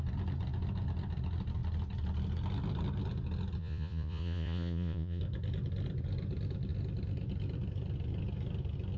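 Custom classic Ford Mustang fastback's engine running loud and steady through its exhaust as the car drives away, a dense low rumble that starts abruptly.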